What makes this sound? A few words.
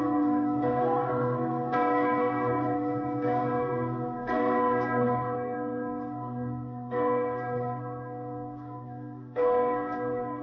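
church bells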